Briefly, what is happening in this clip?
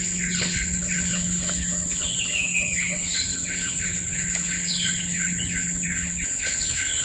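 Tropical forest ambience: a steady high-pitched insect drone and a fast pulsing trill.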